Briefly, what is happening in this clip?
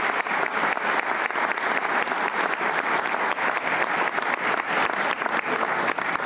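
Audience applauding: loud, steady clapping from a roomful of people.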